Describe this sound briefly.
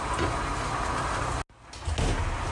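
A few sharp kitchen knocks and clatters over a steady background hiss.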